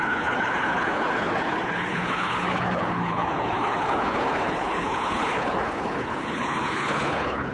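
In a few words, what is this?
ambulance siren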